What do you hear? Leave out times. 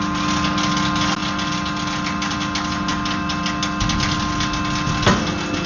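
Hydraulic closed-die forging hammer at work on hot steel.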